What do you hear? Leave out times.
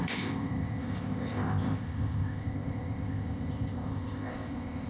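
Inside a moving AKSM-32100D trolleybus.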